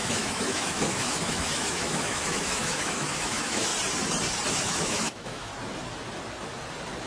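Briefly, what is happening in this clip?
Steady rushing noise of fast muddy floodwater pouring down streets. It cuts abruptly between clips.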